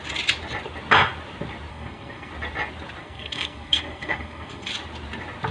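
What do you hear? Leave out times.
Knife peeling a vegetable by hand: soft scrapes and small clicks of the blade at irregular moments.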